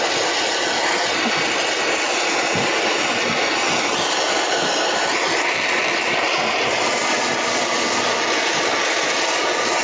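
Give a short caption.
Gas torch flame running with a steady roar as it scorches the surface of a chainsaw-carved wooden bear, darkening the wood before painting.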